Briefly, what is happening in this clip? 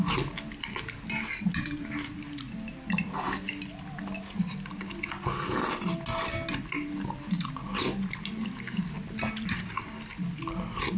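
Eating at close range.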